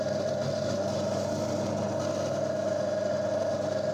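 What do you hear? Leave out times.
Gryphon diamond bandsaw running with a steady whine as its diamond blade cuts through the coral skeleton and into the hard stone at its base. The even pitch and level hold throughout.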